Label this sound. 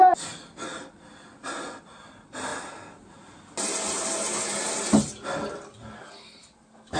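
voice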